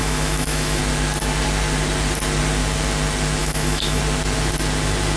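A few faint computer mouse clicks, spread unevenly, over a low steady hum.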